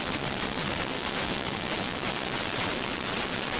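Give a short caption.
Loud, steady rush of airflow over the onboard camera's microphone on a ParkZone T-28 Trojan RC plane in flight, with a faint low hum coming and going underneath.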